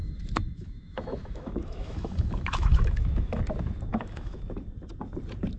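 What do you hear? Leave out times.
Water splashing and dripping beside a plastic sit-on-top kayak as a hand is dipped and rinsed over the side, with scattered knocks of gear against the hull and a low wind rumble on the microphone.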